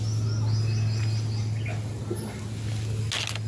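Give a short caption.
Dry palm-leaf sheaths crackling, rustling and snapping as they are handled and dragged over concrete, in scattered sharp crackles.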